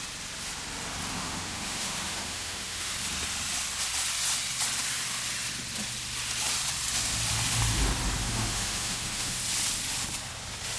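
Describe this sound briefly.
High-pressure water spraying from a self-serve car wash wand onto a car's bodywork, a steady hiss that rises and falls as the spray is moved.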